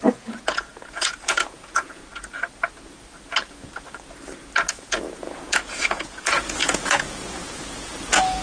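Bolt-action rifle being handled: a string of irregular metallic clicks and clacks as the bolt and cartridges are worked, with one sharper click near the end that rings briefly.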